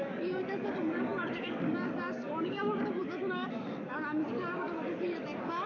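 Close-up woman's voice over the chatter of a crowd talking in a large hall.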